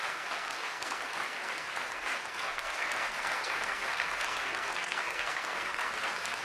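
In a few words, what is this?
audience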